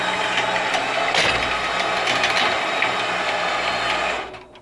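A tow truck's boom winch runs steadily, lifting the front of a disabled Jeep on chains, with a few sharp metal clanks, the loudest about one and a half seconds in. It stops shortly before the end.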